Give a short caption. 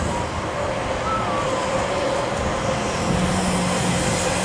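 Highway traffic going by: a steady rush of tyre and engine noise.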